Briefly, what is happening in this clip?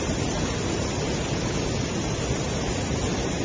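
River water rushing steadily over a low concrete weir into white water below, a constant even wash of noise.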